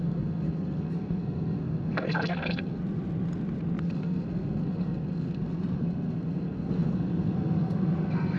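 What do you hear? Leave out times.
Steady drone and low hum inside an Airbus A319 cabin parked at the gate before engine start: the aircraft's air conditioning and ventilation running.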